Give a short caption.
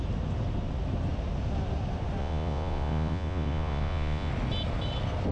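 A motorcycle riding along a road, its running noise mixed with wind buffeting the helmet-mounted microphone.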